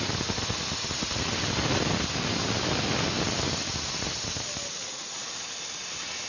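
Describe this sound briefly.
CO2 laser cutting machine cutting through wood, with a steady hiss of air blowing from its cutting head.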